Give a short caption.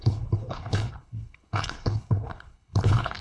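Crunching footsteps on loose ground and rubble: a run of short, irregular crunches, a few with a dull thud.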